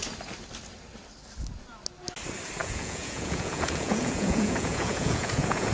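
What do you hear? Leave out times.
A mountain bike rides past on a dirt trail with a brief burst of tyre noise.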